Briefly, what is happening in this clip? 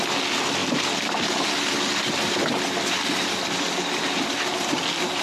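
High-speed electric mobility scooter running along a trail: a steady motor whine under the rolling noise of the tyres, with scattered knocks and clatters from bumps in the ground.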